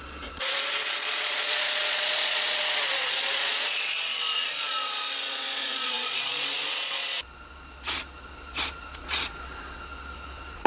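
Angle grinder with a cutoff wheel cutting through the steel of an old circular saw blade, starting about half a second in and stopping about seven seconds later, its motor note sagging twice as the wheel bites. Three short sharp rasps follow, then a single knock near the end.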